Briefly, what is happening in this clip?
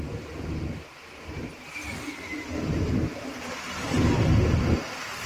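A truck on the move: steady engine and road noise with heavy low rumbling that swells and drops unevenly, like wind buffeting the microphone.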